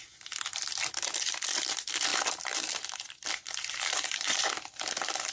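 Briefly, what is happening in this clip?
Foil-lined plastic wrapper of a 2022 Panini Mosaic football cello pack crinkling and tearing as it is ripped open by hand and the cards are slid out.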